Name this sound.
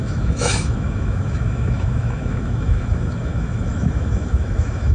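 breathing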